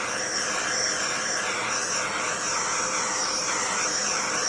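Handheld butane torch flame hissing steadily as it is swept over wet acrylic paint to pop air bubbles.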